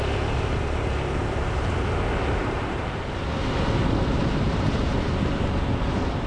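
Steady, deep driving noise from a vehicle moving along a road.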